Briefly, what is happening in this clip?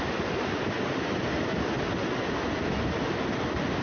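Ocean surf breaking and washing ashore in a steady rush, with wind buffeting the microphone in low rumbling gusts.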